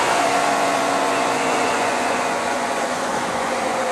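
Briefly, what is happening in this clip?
Hyosung GT125R's small 125 cc V-twin engine running on the move, mixed with wind rush.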